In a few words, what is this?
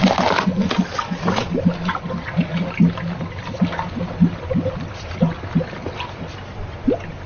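well water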